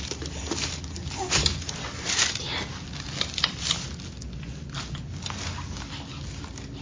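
Crinkling and rustling of the paper cover on a doctor's exam table as a baby squirms on it and clothing is handled beside him, in short, scattered rustles.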